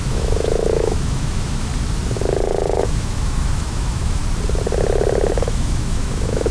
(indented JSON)
{
  "title": "Malton, UK - frogs and toads ...",
  "date": "2022-03-12 23:16:00",
  "description": "common frogs and common toads in a pond ... xlr sass on tripod to zoom h5 ... time edited unattended extended recording ...",
  "latitude": "54.12",
  "longitude": "-0.54",
  "altitude": "77",
  "timezone": "Europe/London"
}